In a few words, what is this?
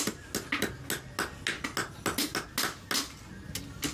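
drill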